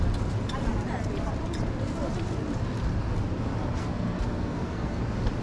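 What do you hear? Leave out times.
City street ambience: a steady low rumble of traffic with indistinct voices of passers-by.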